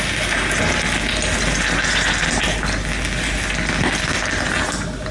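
Burning magnesium ribbon reacting with steam inside a flask of boiling water, giving a steady crackling sizzle that dies down about four and a half seconds in as the reaction ends.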